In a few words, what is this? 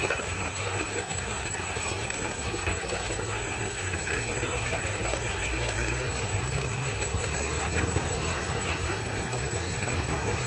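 bird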